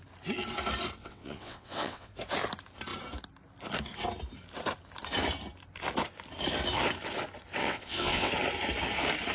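Gravel crunching and scraping as the removed hydraulic pump and bracket are dragged across it and a person crawls out over it. The crunches come irregularly and are busiest in the last few seconds.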